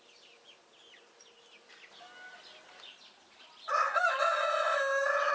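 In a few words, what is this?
rooster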